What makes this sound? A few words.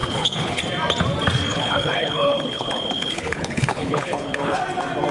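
scoring machine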